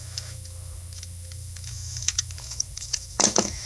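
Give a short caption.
Plastic Lego pieces being handled and fitted, faint rustling with small clicks.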